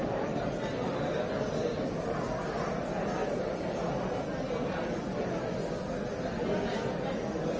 Airport Terminal Boarding Area Departure Lounge Ambience, 5.1 sound
passenger, field-recording, airplane, trip, airport, jet, traveler, transport, tourist, environment, hall, international, travel, journey, aircraft, person, departure, vacation, ambience, plane, terminal, train, tourism, ambient, binaural, baggage, indoor, speech, arrival, record